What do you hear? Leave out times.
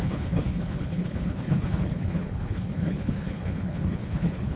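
Train running along the track: a steady low rumble with scattered clicks from the wheels on the rails.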